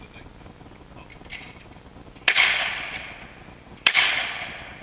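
Two shots from a double-barrelled shotgun, about a second and a half apart, each a sharp bang followed by a fading echo.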